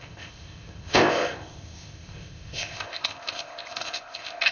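Handling sounds as a thin sheet-metal tank cover is lifted off a wooden locomotive body: a brief scraping rush about a second in, then scattered light clicks and taps, sharpest near the end.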